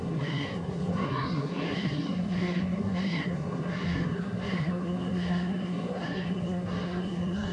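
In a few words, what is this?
footsteps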